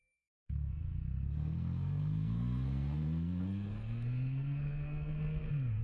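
Motorcycle engine heard from the rider's seat, pulling away: its pitch climbs steadily for about four seconds, drops sharply about five and a half seconds in, then holds steady, with wind hiss over the microphone. A short chime rings and fades at the very start.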